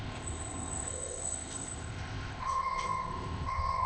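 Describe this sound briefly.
Fire engine's diesel engine running as the truck drives up and manoeuvres.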